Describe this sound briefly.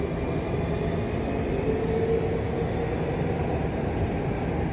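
Budapest M4 metro train, an Alstom Metropolis, running at speed through the tunnel, heard from inside the car: a steady rumble of wheels on rail.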